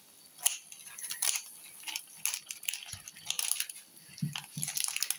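Kitchen shears snipping through the crisp crackling skin of a roast suckling pig: an irregular run of sharp crunches and clicks.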